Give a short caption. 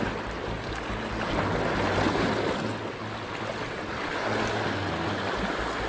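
Sea waves breaking and washing against shoreline rocks, swelling and fading several times.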